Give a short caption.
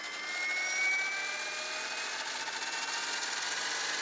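Giant-scale Airwolf RC model helicopter spooling up on the ground.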